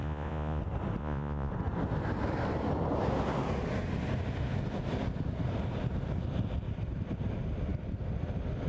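A road vehicle passing, its noise swelling to a peak about three seconds in and then fading, over a steady low rumble.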